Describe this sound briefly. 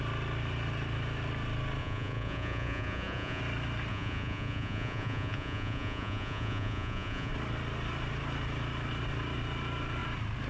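Suzuki KingQuad 750 ATV's single-cylinder four-stroke engine running steadily under way on a trail at around 15 mph.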